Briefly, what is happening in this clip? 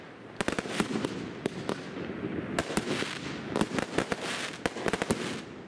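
Fireworks display firing a rapid, continuous volley of shells and comets, dozens of bangs and launch thuds following one another with hardly a pause.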